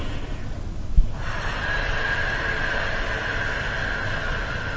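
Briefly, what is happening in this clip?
Deep, slow breathing.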